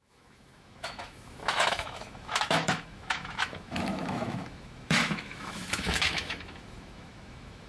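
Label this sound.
metal parts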